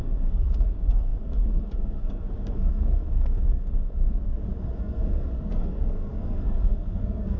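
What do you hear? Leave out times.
Car driving at city speed, a steady low engine and road rumble.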